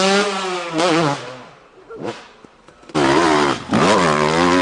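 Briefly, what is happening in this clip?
Dirt bike engine revving hard, its pitch sweeping up and down again and again.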